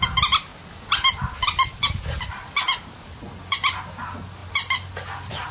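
Squeaker in a plush dog toy being squeezed again and again, giving short, high-pitched squeaks in quick pairs and clusters that stop about four and a half seconds in.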